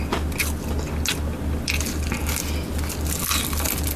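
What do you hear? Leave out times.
Close-miked chewing of crispy fried chicken: scattered crunches and crackles of the fried crust with wet mouth sounds, over a low steady hum.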